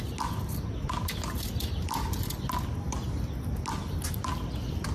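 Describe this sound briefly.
Chipmunk calling.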